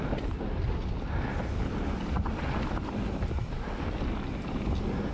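Mountain bike riding fast down a loose gravel trail: a steady rush of tyre noise on the gravel and wind buffeting the microphone, with the bike knocking and rattling over bumps now and then.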